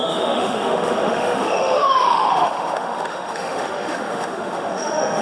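Table tennis balls clicking off bats and tables, scattered sharp ticks over a steady hubbub of voices in the hall, with a short squeak sliding down in pitch about one and a half seconds in.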